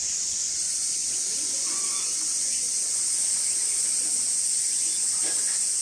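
Cicadas in chorus: a steady, high-pitched drone that grows a little louder about half a second in.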